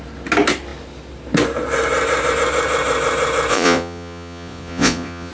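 Cassette-deck piano-key buttons on a Universum CTR 2076 boombox clicking as they are pressed, several times. After one press the tape mechanism runs with a steady sound for about two seconds, then a loud clack of a key stops it.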